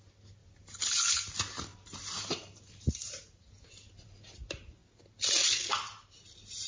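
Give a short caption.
Close-up handling of plastic packaging and small zippered vinyl pouches: zippers being pulled open, with tearing and rustling as contents are taken out and tipped into a glass tray.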